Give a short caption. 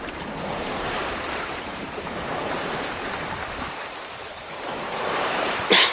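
Sea water rushing and waves washing past a sailing yacht's hull under way, with wind buffeting the microphone.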